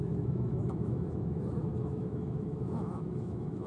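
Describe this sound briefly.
Cabin noise of an Airbus A330-300 taxiing: a steady low rumble with a steady whine from the engines at taxi power.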